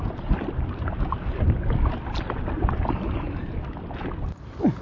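A small boat being rowed: the oars dip and pull through the water, with many small scattered taps in the rain. There is a short falling squeak near the end.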